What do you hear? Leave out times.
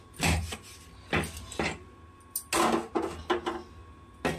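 Steel kitchen utensils and vessels clattering and clinking against a stainless steel gas stove and counter as they are handled and moved, in irregular knocks with several louder clatters.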